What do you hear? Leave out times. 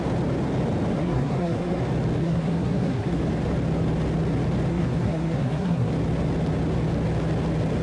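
Just Aircraft SuperSTOL XL's engine and propeller running steadily in flight, heard inside the cockpit as an even low drone that holds one pitch throughout.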